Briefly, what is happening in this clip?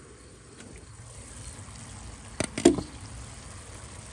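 Kitchen cooking sounds.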